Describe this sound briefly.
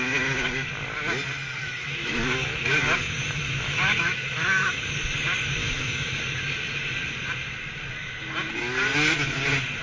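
Motocross bike engine, recorded from the rider's helmet camera, revving up and down in pitch again and again as the throttle opens and closes around the track.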